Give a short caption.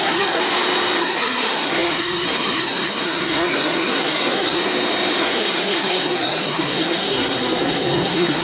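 McDonnell Douglas MD-11F freighter's jet engines running at low taxi power.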